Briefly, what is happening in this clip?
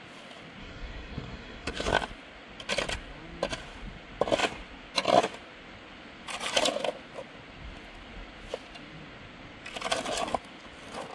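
A series of short, irregular scrapes and clinks of hard objects, about ten in all, at uneven intervals over a steady background hiss.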